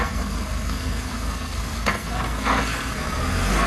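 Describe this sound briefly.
Dump truck engine running.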